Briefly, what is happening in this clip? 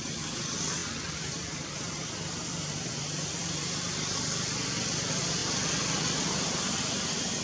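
A motor vehicle engine running steadily.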